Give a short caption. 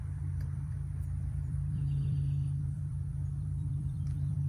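Outdoor background: a steady low hum, with a few short high insect trills and brief bird chirps over it.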